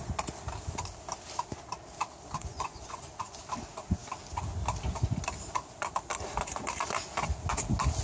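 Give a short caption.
A horse's hooves clip-clopping on asphalt at a walk.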